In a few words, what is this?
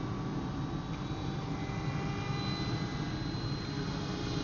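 RC jet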